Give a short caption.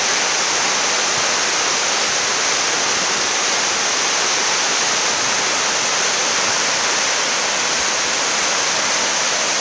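Flash-flood torrent of muddy water rushing and churning, a steady unbroken wash of noise.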